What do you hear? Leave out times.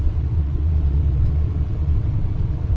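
Steady low road and engine rumble heard inside the cabin of a moving car.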